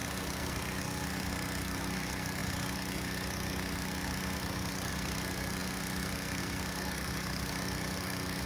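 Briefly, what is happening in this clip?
An engine running steadily at one constant speed, a drone with no change in pitch or level.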